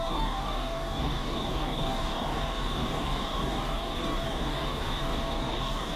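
Steady, loud rush of high-speed air in an indoor skydiving vertical wind tunnel, with a few steady tones over it.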